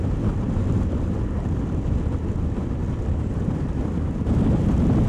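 2016 Can-Am Spyder RT three-wheeler cruising at about 55 mph, heard from the rider's seat: a steady low rumble of engine and wind, getting a little louder about four seconds in.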